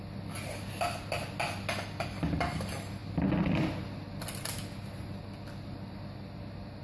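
Kitchen utensil clatter from a spoon working against dishes: a quick run of light clinks, then one louder clatter about three and a half seconds in and a single clink a second later.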